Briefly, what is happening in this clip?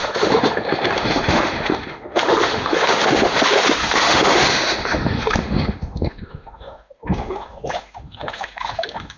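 Feet in waders splashing and sloshing through shallow, rocky stream water, kicking among the stones in front of a hand net.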